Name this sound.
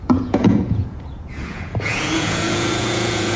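food chopper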